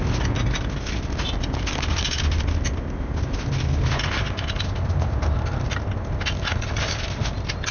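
Scattered light clicks and clinks of bicycle parts being handled and fitted, as a rear carrier rack goes onto a child's bicycle, over a steady low hum.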